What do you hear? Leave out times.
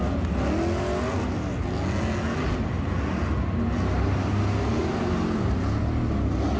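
Engines of pickup trucks racing around a dirt arena, loud and continuous, their pitch rising and falling again and again as they rev up and ease off.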